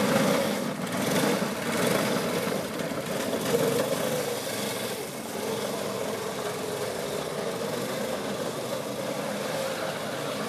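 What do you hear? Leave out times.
Small gasoline engine of a homemade mini semi truck running while the truck is driven.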